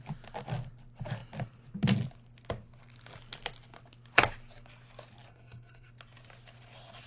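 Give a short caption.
Foil wrappers of 2017/18 Upper Deck SP Game Used Hockey card packs being torn open and crinkled, with clicks and taps of the card box and cards being handled.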